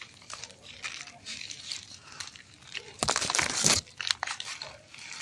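Hands pulling apart and crumbling a garlic vine's root-bound root ball: soil crumbling and matted roots tearing in scattered crackles, with a louder run of crackling about two and a half to three and a half seconds in.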